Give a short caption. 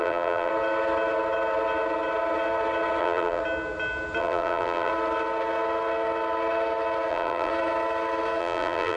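A freight train's lead diesel locomotive sounds its multi-chime air horn in the grade-crossing pattern.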